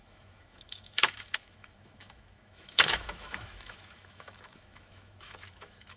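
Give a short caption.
Dry dead branches snapping and cracking as they are broken off a pile of brush, with twigs rustling in between.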